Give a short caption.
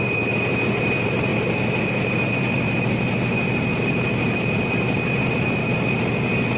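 Steady running noise of a large 18-megawatt generator engine, an even drone with a constant high whine over it. The engine is kept running while its oil filter is changed.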